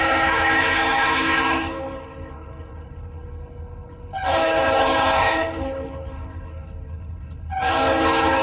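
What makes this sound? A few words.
train horn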